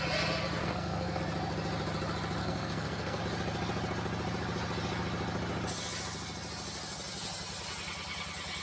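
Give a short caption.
Old stationary diesel engine running steadily, driving a circular sawmill blade, with a high steady whine over the engine's firing.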